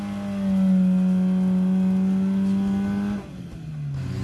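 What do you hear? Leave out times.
Off-road 4x4 engines working hard on steep dirt climbs, in short cuts.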